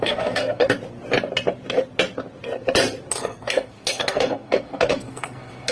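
Metal tools and engine parts clinking and knocking against each other as they are handled, in an irregular run of sharp taps, a few each second.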